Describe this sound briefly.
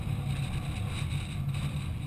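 A car driving along a paved road: a steady low rumble of road, engine and wind noise.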